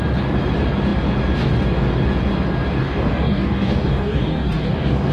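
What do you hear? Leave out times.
Loud Volvo B10M single-decker bus heard from on board: its underfloor diesel runs under load with a steady rumble, and a faint whine slowly rises and falls in pitch as the bus picks up speed and changes gear.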